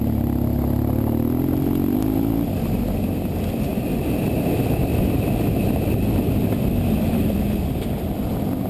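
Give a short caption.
BMW R1200GS flat-twin engine under way off-road, its pitch rising and falling with the throttle, and the revs climbing several times as the bike accelerates.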